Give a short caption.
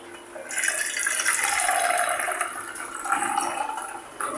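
Arbi leaf rolls frying in hot mustard oil in a kadhai.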